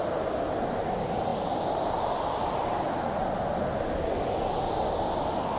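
Blizzard wind blowing steadily as a dense rushing noise, its higher hiss swelling and easing twice.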